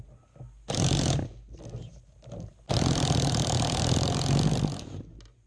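DeWalt 20V cordless impact hammering on a chain breaker's screw: a short burst about a second in, then a longer burst of about two seconds, driving the pin out through a roller chain link.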